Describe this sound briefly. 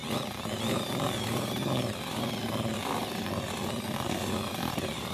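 Cordless drill with a paddle mixer running in a plastic tub, stirring damp fishing groundbait while water is added a little at a time. The motor's pitch wavers as the load and trigger change.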